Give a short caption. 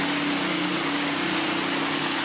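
Traffic on a rain-soaked road: a steady hiss of rain and tyre spray over the steady drone of a truck engine climbing the bend.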